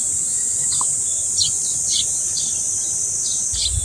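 Outdoor ambience: a steady high insect drone, with small birds giving short, falling chirps over and over. A low rumble comes in near the end.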